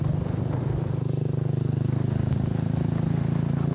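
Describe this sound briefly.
A car driving along a road: a steady low engine hum over constant road and wind noise.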